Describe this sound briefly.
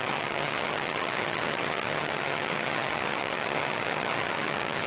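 Waterfall water rushing over sandstone ledges.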